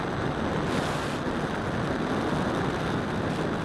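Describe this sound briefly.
Steady rush of wind and propeller noise on a radio-controlled model airplane's onboard camera in low flight.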